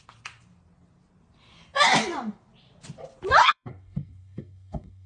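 Two loud, short sneeze-like bursts about a second and a half apart, the second with a quick rising pitch, among soft clicks and taps.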